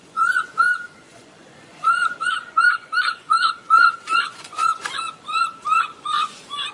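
Baby macaque crying: two short squeaky calls about half a second in, then a steady run of the same short calls at about three a second, the distress cries of a frightened infant.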